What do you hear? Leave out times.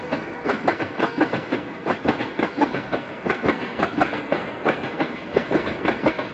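A freight train of open-top gondola wagons rolling past close by, its wheels clacking irregularly over the rail joints.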